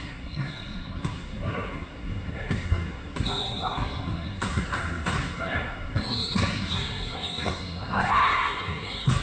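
A volleyball being hit and bouncing on a hardwood gym floor: a series of sharp smacks echoing in a large hall, mixed with short sneaker squeaks and players calling out. The loudest moments come near the end, a shout and then a hard hit, as a rally gets going.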